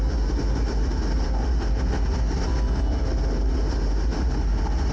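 Steady cockpit noise of a Sonex Xenos light aircraft on final approach with its engine throttled back: an even, low rumble that does not change.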